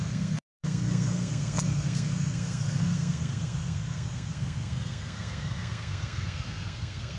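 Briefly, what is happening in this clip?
Steady low rumbling noise.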